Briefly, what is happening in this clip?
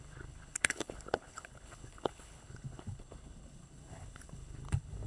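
A cat crunching and chewing dry kibble close to the microphone: a run of irregular crisp crunches.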